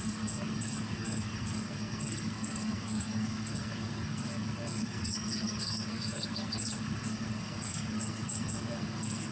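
Outdoor ambience of a high, short insect chirp repeating two or three times a second, with a brief bird phrase of quick falling notes about midway and a low steady hum underneath.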